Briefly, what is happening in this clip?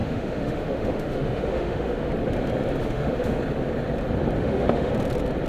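Road and engine noise inside a moving car's cabin: a steady rumble with scattered small clicks and rattles.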